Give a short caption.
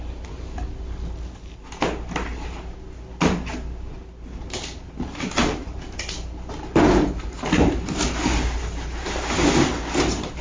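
Cardboard toy box being handled and opened: several sharp knocks as the box is tipped and set against the floor.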